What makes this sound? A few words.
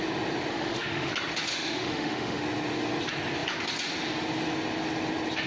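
laminating machine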